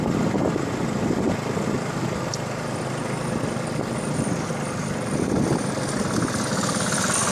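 Strong wind buffeting the microphone of a moving vehicle, with a motorcycle engine running beneath it.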